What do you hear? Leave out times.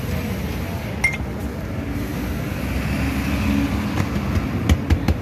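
Steady low rumble of street traffic.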